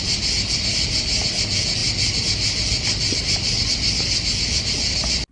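Steady, high-pitched chirring of insects in the summer grass, which cuts off suddenly near the end.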